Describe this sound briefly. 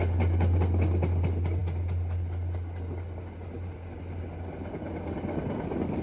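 MBTA diesel-hauled commuter train passing.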